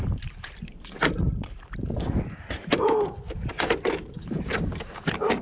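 A metal-framed road barricade with a striped wooden panel being grabbed and moved by hand: irregular clacks, knocks and rattles of its legs and boards, with a short scrape about two and a half seconds in.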